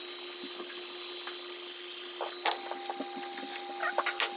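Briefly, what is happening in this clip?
Electric heat gun blowing steadily with a hum and hiss to loosen a vinyl stencil, while the vinyl and tape are peeled and crumpled off a glass mug in scattered rustles, crackles and small clicks.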